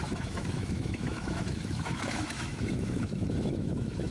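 Wind buffeting the microphone over water trickling and sloshing in a bass boat's livewell, with a few splashes as hands reach into the well for a fish.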